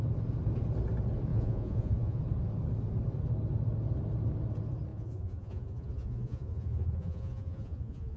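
Road noise heard inside a moving car: a steady low rumble of tyres and engine, a little quieter from about halfway through.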